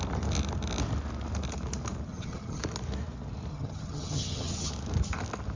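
Kick scooter wheels rolling on a smooth concrete floor: a steady low rumble with scattered clicks and rattles, and a short hiss a little past three and a half seconds in.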